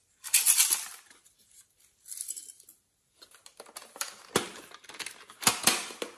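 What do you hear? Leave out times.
Clear plastic wrapping crinkling and tearing as it is peeled off blocks of soft foam clay. The noise comes in irregular bursts, with a long quiet stretch early on.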